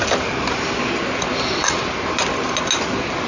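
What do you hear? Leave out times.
Scattered sharp clicks and taps from a First Gear 1/34-scale diecast model side-loader garbage truck being worked by hand: its plastic automated arm and a toy cart clicking as the cart is lifted and dumped.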